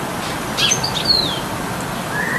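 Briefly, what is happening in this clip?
Birds calling.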